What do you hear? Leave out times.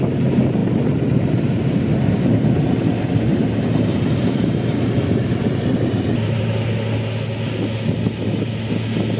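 Massey Ferguson 40 RS combine harvester running steadily while cutting wheat, a continuous engine and threshing drone with a low hum.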